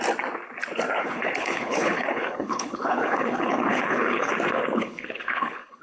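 Mountain bike rolling over a loose gravel trail: tyres crunching on stones and the bike rattling with many quick clicks, dropping away briefly about five and a half seconds in.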